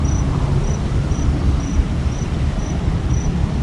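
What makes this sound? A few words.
cricket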